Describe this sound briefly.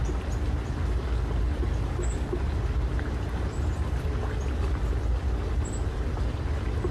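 Outdoor backyard ambience.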